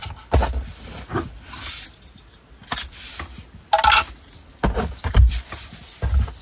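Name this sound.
insects, camping gear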